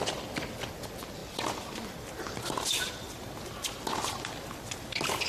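Tennis rally on a hard court: racket strikes and ball bounces as sharp, irregularly spaced knocks, with players' footsteps and a shoe squeak about two and a half seconds in.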